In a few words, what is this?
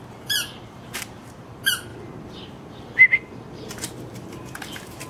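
squeaky toy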